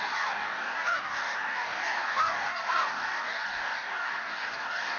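A huge flock of snow geese calling all at once: a dense, continuous din of honking, with single calls standing out from it again and again.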